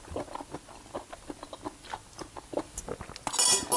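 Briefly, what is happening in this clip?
Close-up chewing of a spicy Thai seafood glass-noodle salad: a run of small, soft mouth clicks.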